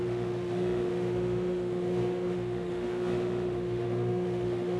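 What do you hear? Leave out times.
Outboard motor running at a steady speed with an even hum, driving a small open river boat, with water rushing along the hull.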